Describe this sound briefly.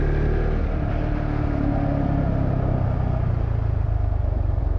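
KTM Duke 690's single-cylinder engine running as the motorcycle is ridden, its pitch rising and falling a few times.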